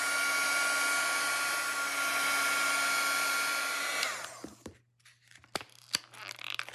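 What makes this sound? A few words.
heat gun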